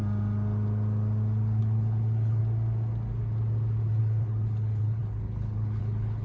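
Honda Civic EK4's four-cylinder engine running steadily at an even speed, heard from inside the cabin as a constant drone.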